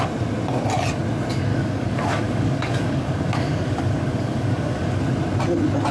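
A metal spoon stirring mixed vegetables in a frying pan, scraping and clinking irregularly against the pan, over a steady low hum.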